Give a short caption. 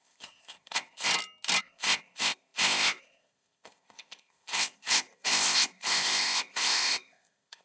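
Power impact wrench driving a socket on an extension to run up the downpipe flange nuts. Short trigger blips come first.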